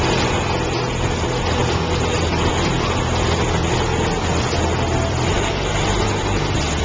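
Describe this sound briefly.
Big Thunder Mountain Railroad mine-train roller coaster running on its track, a steady, unbroken rumble and rattle heard from a seat on board.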